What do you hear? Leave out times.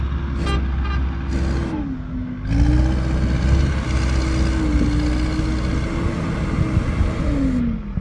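Diesel engine noise.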